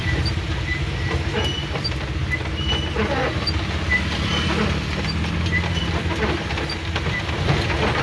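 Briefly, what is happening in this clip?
Cabin sound of a 1970s Mitsubishi Colt driving in rain: the engine and road make a steady low drone under an even hiss of rain on the body and wet road, with scattered light clicks.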